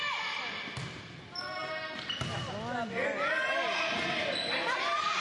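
Volleyball rally in a gymnasium: the ball is struck with a few sharp smacks, and players and spectators call out and shout, with the voices swelling in the second half. There are short high squeaks, and everything echoes in the hall.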